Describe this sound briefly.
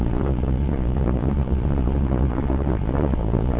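Wind buffeting the microphone in a steady low rumble, with the hiss and faint patter of rain.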